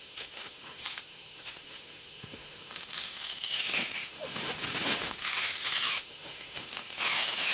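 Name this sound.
rustling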